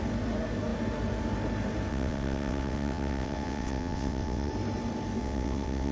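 Split air conditioner's outdoor condensing unit running: steady hum of the compressor and condenser fan, with a steady whine on top. The refrigerant line has gone cold, so the unit is cooling again after its leaking condenser was repaired.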